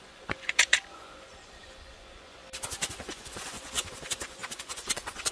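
Sharp clicks and taps on hard ground: a few separate clicks early on, then from about halfway a quick, continuous run of clicking steps.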